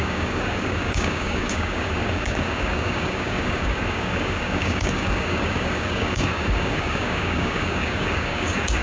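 A few scattered single clicks of computer keys and mouse buttons, spaced a second or more apart, over a faint steady hiss.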